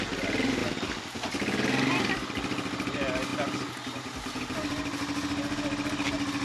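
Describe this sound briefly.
Motorcycle engine idling with a fast, even putter.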